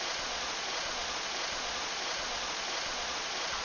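Waterfall pouring into a pool: a steady, even rush of falling water.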